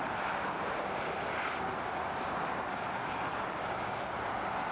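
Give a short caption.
Steady traffic on a dual carriageway.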